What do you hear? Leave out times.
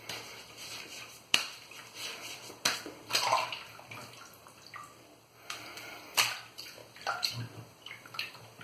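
Wet shaving lather being worked by hand: scattered squelches, swishes and small wet clicks, coming and going in short bursts.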